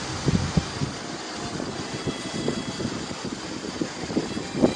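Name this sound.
ambient noise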